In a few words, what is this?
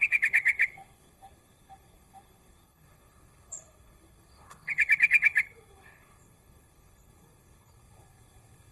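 bulbul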